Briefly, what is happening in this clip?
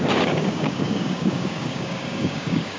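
A car driving along a city street, heard from inside with wind buffeting the microphone.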